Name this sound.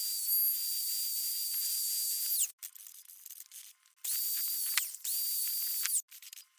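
grinder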